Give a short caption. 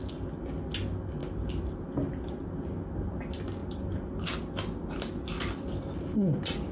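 Close-miked eating of crispy roast pork lechon: a run of sharp crunches and mouth clicks as the skin and meat are bitten and chewed.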